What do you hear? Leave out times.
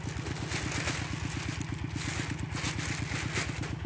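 A small engine running steadily at one speed.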